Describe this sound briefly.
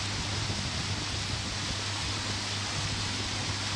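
A pontoon boat's outboard motor running at a steady cruising speed, a constant low hum, with wind on the microphone and the rush of water.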